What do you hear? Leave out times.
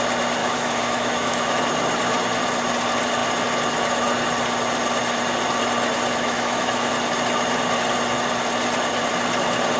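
Harbor Freight 7x10 mini lathe running at a steady speed while taking a turning cut on a metal bar, its motor and gear train giving a constant hum with a steady low tone.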